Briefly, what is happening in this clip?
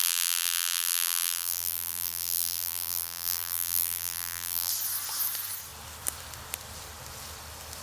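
Outdoor campfire cooking sounds.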